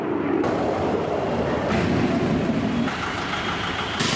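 Road traffic running, a dense mix of vehicle engine and tyre noise that shifts abruptly in character a few times.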